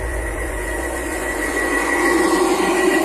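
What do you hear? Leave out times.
G-scale model diesel locomotive and train running along garden railroad track.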